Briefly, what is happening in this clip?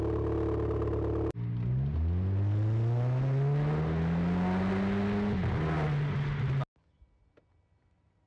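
Seat Leon 1.8 TSI turbocharged four-cylinder.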